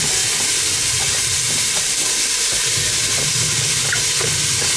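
Diced onion and other vegetables sizzling steadily as they fry in a hot stainless steel pot, with light scraping as more are pushed in from a plastic colander. A small sharp click about four seconds in.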